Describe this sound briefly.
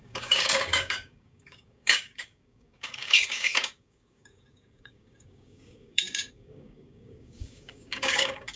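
Miniature stainless-steel toy plates and dishes clinking and scraping against each other and the floor as they are set down one after another.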